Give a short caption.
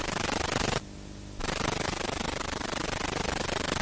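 Steady static hiss with no picture, broken by five brief dropouts in which the hiss cuts out and only a faint low hum is left.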